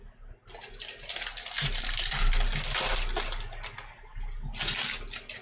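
A trading-card pack's wrapper being torn open and crinkled in the hands: dense crackling starts about half a second in, is loudest around the middle, and comes again briefly near the end as the cards are pulled out.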